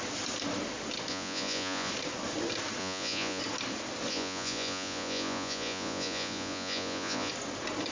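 Small cardboard-kit Stirling engine running, heated by a single candle: its wire crankshaft and piston linkages give faint, light clicks, several a second.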